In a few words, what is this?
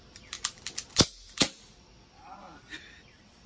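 BB pistol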